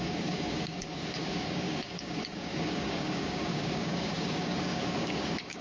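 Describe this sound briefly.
Steady mechanical hum of urban machinery, a fan-like drone with a low tone in it. Sharp clicks sound a few times.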